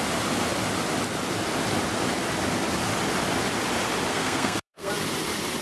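Small waterfall pouring and splashing into its pool, heard from right beside the falling water as a loud, steady rush. The sound cuts out for a split second near the end, then the water noise resumes.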